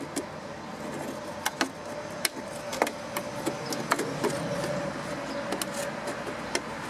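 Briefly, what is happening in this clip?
Scissors cutting through a thin plastic 2-litre soda bottle: irregular sharp snips and the crackle of the plastic flexing, over a steady background noise.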